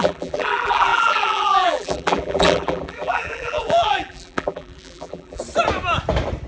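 Men's voices shouting and laughing, with a long falling yell near the start. A single sharp knock sounds about two and a half seconds in.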